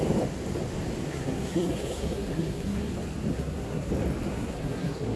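Thunderstorm noise: wind buffeting the microphone over the hiss of rain, a steady low rumble with no single sharp thunderclap.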